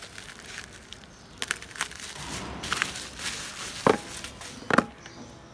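Bubble wrap crinkling and rustling as a package is unwrapped by hand, with a few sharp clicks and two loud sharp cracks about four and five seconds in.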